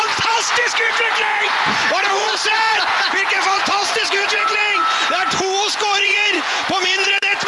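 A man shouting excitedly in long, high-pitched calls.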